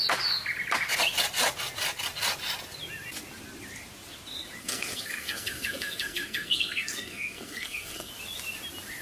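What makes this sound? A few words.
birds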